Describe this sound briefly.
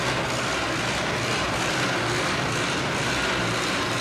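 Vintage farm tractor's engine running steadily under heavy load as it pulls a weight-transfer sled along a dirt track, holding a nearly even pitch.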